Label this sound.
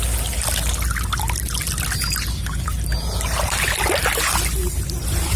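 water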